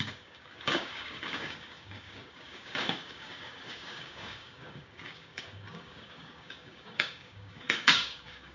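Scissors snipping through the plastic wrap and tape on a cardboard box, with plastic crinkling between the cuts. Irregular sharp snips and crackles, loudest about seven and a half seconds in.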